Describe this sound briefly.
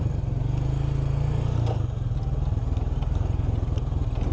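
Motorcycle engine running as the bike picks its way down a rough, rocky trail.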